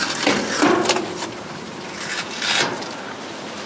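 Cardboard stencil being handled and pulled away from a wall: a few short crisp rustles in the first second, then a softer scrape later on, otherwise quiet.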